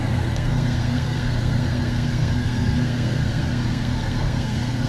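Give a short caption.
Large sawmill machinery running with a steady low hum, heard from inside the operator's cab.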